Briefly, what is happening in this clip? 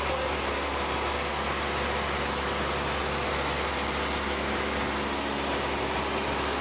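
Single-engine Cessna's piston engine and propeller droning steadily in cruise, heard from inside the cabin along with the rush of air.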